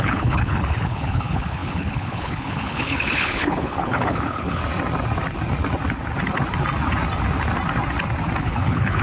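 Steady low rumble of a moving road vehicle, engine and road noise together, with scattered faint clicks.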